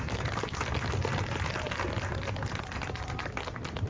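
Crowd applause: many hands clapping in a steady, dense patter.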